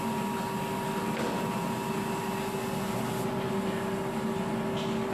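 Electric motor of a belt-driven clay forming (roller) machine running steadily: an even hum with a constant tone, and a short knock about a second in.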